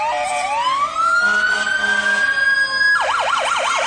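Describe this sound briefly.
Emergency vehicle sirens sounding as a fire truck procession approaches.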